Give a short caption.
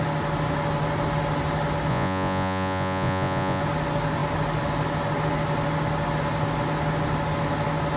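Grain store machinery running steadily: a loud, constant mechanical hum with a steady drone and fixed tones that neither rise nor fall.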